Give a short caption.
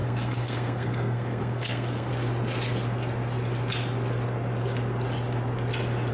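Pho rice noodles being slurped from bowls: about five short wet slurps spread through, over a steady low hum.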